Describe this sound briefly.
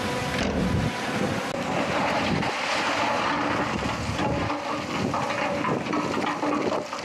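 Komatsu D31P crawler dozer's diesel engine running steadily under load.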